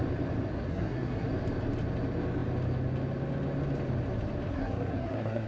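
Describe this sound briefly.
Volvo B9TL double-decker bus heard from inside, engine and running noise steady.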